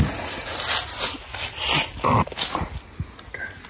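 A scatter of short rustles and knocks as arrows are pulled out of a straw hay-bale target and handled, the loudest about two seconds in.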